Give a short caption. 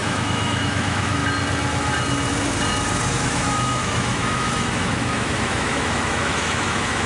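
A heavy truck's backup alarm beeps steadily over a running diesel engine.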